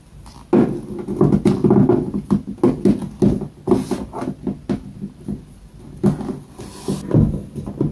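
Handling noise of a plastic baby doll being moved and sat upright on a wooden table: irregular soft taps, knocks and rustles, with a sharper thump about half a second in and another near the end.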